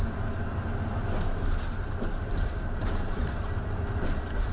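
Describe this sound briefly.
A Scania K320IB single-deck bus under way: its diesel engine gives a steady low drone over road noise.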